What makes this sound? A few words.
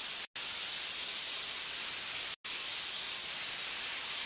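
washing machine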